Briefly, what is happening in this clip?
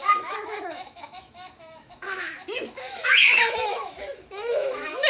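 Young children laughing in several loud bursts during a play game, more than one voice at once.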